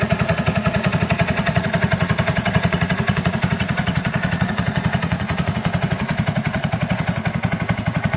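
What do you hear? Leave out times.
A Honda underbone motorcycle's single-cylinder four-stroke engine kick-started.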